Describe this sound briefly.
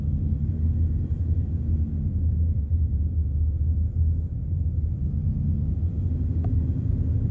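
Car engine and road noise heard from inside the cabin while driving: a steady low rumble, with the engine note rising and falling several times as the car speeds up and slows.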